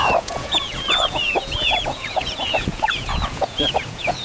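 Chickens calling: many short, high chirping calls overlapping, with short lower clucks among them.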